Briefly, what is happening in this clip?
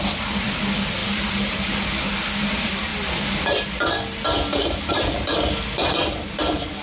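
Hot wok sizzling with a steady hiss.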